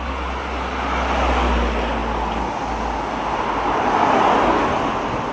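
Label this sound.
car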